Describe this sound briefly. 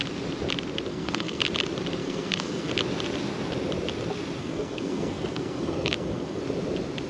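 Steady rolling and wind noise of a ride along paved streets and a park path.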